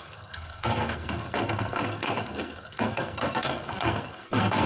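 Spatula scraping and stirring in a nonstick pan in a run of separate strokes, about one every half second to a second, while tomato-onion masala with two eggs cracked into it sizzles over medium heat.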